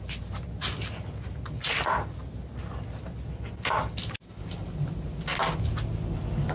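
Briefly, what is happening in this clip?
Slow footsteps on a concrete floor, one foot in a sandal and the other in a 3D-printed armour foot with a metal-and-plastic leg piston.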